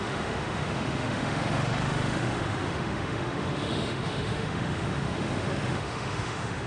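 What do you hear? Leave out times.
Steady street traffic of many motor scooters and motorbikes streaming past.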